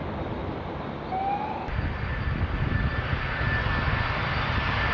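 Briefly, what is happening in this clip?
Jet aircraft engines passing close.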